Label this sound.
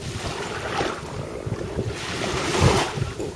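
waves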